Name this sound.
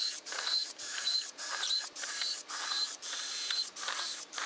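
drill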